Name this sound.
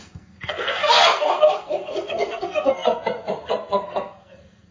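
laughter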